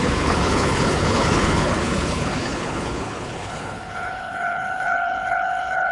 中興路三段, 五結鄉四結村 - Close to the track
At railroad crossing, Close to the track, Traffic Sound, Trains traveling through
Zoom H6 MS+ Rode NT4